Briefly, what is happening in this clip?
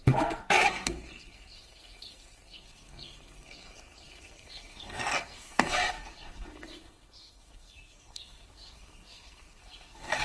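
Water being poured and splashed, with a few brief clatters.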